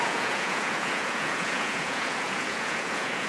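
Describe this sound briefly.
Large audience applauding steadily, with a few cheering voices rising and falling over the clapping now and then.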